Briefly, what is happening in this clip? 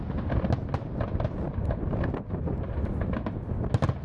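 Fireworks display: a continuous barrage of bangs and crackles from shells bursting close together, over a steady low rumble.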